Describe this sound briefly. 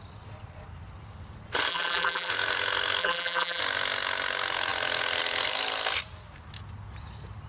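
Handheld power drill driving a long construction screw through a wooden fence post into the horizontal brace post.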